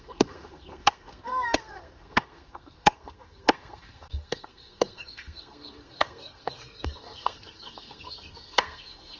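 Meat cleaver chopping a raw chicken through bone onto a wooden chopping board: sharp, even chops at about one every two-thirds of a second. A chicken clucks briefly about a second in.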